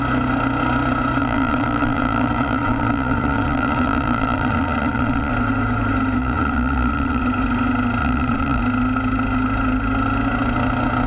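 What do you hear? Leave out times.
ATV engine running steadily while the machine rides along, heard from on board, with a constant drone that barely changes in pitch.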